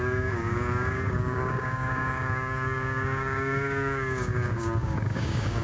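MotoGP racing motorcycle engine running at high revs, its pitch steady, then dipping briefly about four seconds in and rising again.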